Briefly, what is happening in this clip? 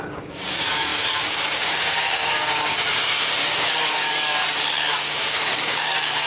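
Angle grinder with a sanding pad sanding a wooden machete handle.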